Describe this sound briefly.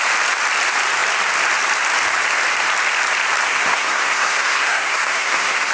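Theatre audience applauding: dense, steady clapping that holds at an even level throughout.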